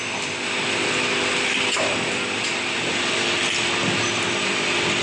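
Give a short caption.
Juice bottle filling and capping machine running.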